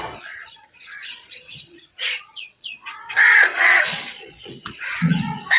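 House crows cawing: a pair of loud, harsh caws about halfway through and another pair at the very end. Between them come short chirps and a few quick falling whistles from common mynas.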